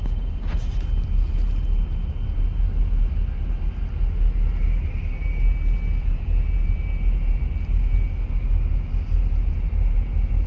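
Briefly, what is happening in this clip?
Steady low rumble of harbour ambience at the water's edge.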